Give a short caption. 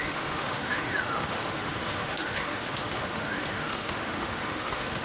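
Steady rain falling on leaves and foliage.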